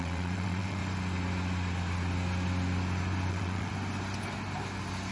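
Large Caterpillar hydraulic excavator's diesel engine running steadily with an even low hum while the machine digs.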